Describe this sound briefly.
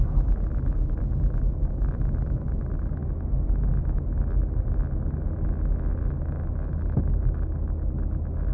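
Car running along the road heard from inside the cabin: a steady low engine and tyre drone that shifts a few times.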